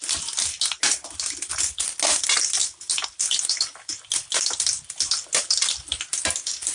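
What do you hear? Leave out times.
Boiled garadu (yam) chunks dropped into hot oil in a kadai and deep-frying.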